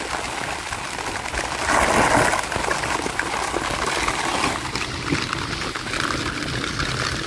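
Wind rumbling on the microphone, with light rustling and scraping as plastic sheeting and stones are handled at a tent's edge, loudest briefly about one and a half seconds in.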